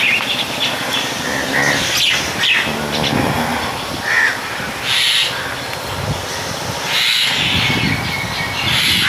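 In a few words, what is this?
crow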